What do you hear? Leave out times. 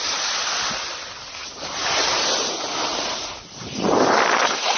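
Skis scraping and hissing over packed snow through a run of linked turns.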